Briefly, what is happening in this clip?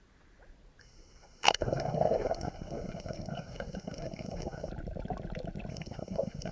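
Sea water heard through a camera held at the surface.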